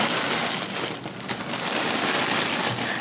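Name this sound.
wrapping paper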